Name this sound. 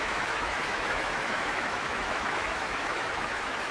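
audience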